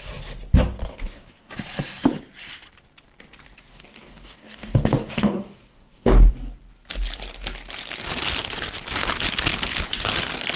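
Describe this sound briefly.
Packaging being handled during an unboxing: cardboard box and foam insert shifted about, with scattered knocks and low thumps against the desk.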